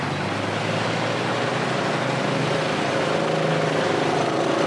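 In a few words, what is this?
traffic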